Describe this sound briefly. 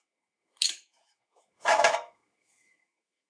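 Small steel screws and nuts clinking into a round steel magnetic parts tray.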